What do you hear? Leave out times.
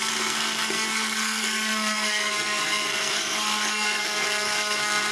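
Deko oscillating multi-tool running steadily with its blade plunge-cutting into a thick slab of wood, a constant buzzing whine that shifts slightly in pitch a couple of times.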